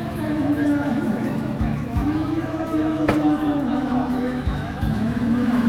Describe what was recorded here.
In the side of the road, Tourists, Restaurant, Traffic Sound, Zoom H2n MS +XY